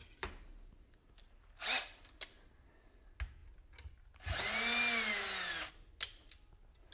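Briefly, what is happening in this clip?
A cordless drill turning a screw that holds a copper-wire whisker against a wooden antenna board.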